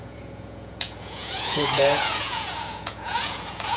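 Small electric drive motor of a toy remote-control racing car whining as it speeds across a hard marble floor. The whine swells and sweeps in pitch from about a second in, peaks around two seconds and fades by three, with a few sharp clicks.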